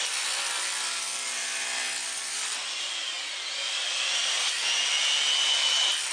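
Electric power saw running and cutting wood, with a high motor whine over the cutting noise. The cut eases off about two and a half seconds in and picks up again.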